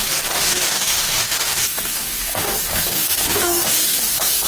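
Chopped vegetables sizzling in hot oil in a wok, with a steady hiss. From about two seconds in, a wooden spatula stirs and scrapes them around the pan, adding short irregular scrapes and clicks.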